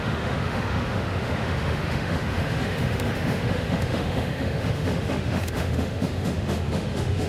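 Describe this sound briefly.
Double-stack intermodal container freight train rolling steadily past: a continuous rumble of wheels on rail.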